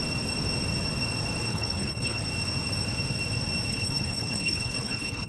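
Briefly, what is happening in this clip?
Steady outdoor forest ambience: an unbroken high-pitched insect drone over a low, even rumble, with no distinct events.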